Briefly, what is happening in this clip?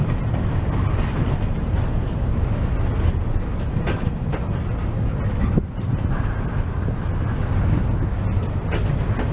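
Double-stack intermodal freight train rolling past: a steady low rumble from the container-laden well cars, with the wheels clicking over rail joints throughout.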